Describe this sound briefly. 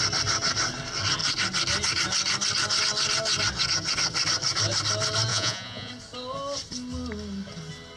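Parkside belt sander running steadily with strong high whining tones, an acacia wood knife handle pressed against the moving belt.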